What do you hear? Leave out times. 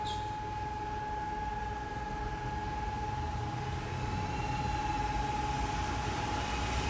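Civil-defence warning siren sounding one steady, unbroken tone during a siren test; in Germany a steady tone like this is the all-clear signal.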